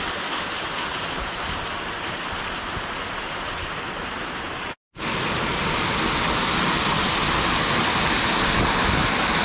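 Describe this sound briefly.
Hot-spring-fed creek rushing and splashing over boulders.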